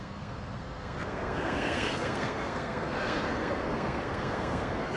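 Steady rushing of wind on the microphone mixed with surf, growing louder about one and a half seconds in.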